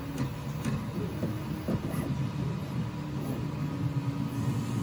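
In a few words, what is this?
3D printer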